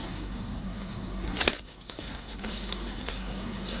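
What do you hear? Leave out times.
A husky gnawing and chewing on a pear, soft crunching and crackly bites over a steady low hum.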